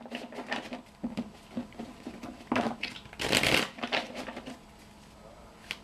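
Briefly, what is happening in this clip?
A tarot deck being shuffled by hand: a long run of papery clicks and riffles.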